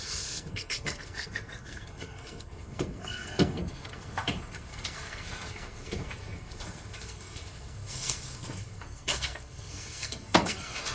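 Scattered knocks and clanks of metal parts and hand tools as a replacement alternator is worked into place in a car's engine bay, the sharpest about three and a half seconds in and near the end, over a steady low hum.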